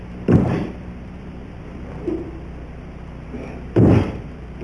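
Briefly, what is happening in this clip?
A karateka performing a Shotokan kata: four sudden thuds of feet landing and stepping.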